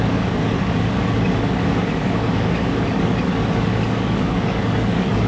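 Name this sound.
forage harvester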